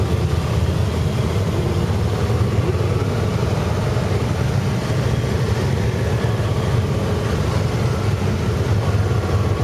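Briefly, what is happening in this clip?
Motorcycle and scooter engines running steadily at low road speed, heard from a bike riding within a column of them, with wind noise over the microphone.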